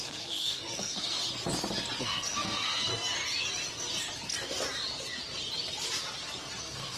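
Many caged songbirds chirping and calling at once, a dense chorus of short high notes. Two sharp knocks stand out, about two seconds in and again near the middle.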